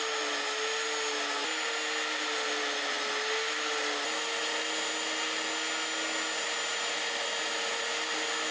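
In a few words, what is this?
power tools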